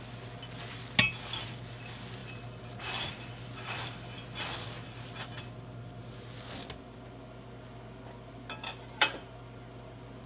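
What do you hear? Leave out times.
Commercial popcorn machine running with a steady low hum, with scattered short metal clinks and scrapes.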